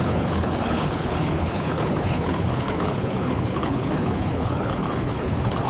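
Steady outdoor street noise of a busy seafront road: a low hum of passing traffic with general background bustle, no single event standing out.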